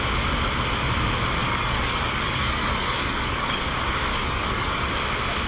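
Steady hiss of heavy rain and traffic on a wet road, heard from indoors, with a low rumble beneath it.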